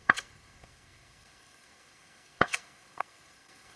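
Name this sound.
rifle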